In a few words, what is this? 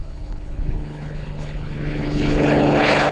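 airplane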